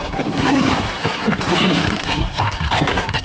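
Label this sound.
ice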